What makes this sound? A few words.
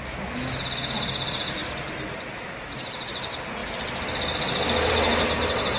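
wind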